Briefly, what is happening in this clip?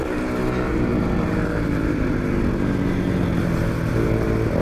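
Bajaj Pulsar RS200's single-cylinder engine revving under throttle, its pitch climbing in several long rises and dropping back between them.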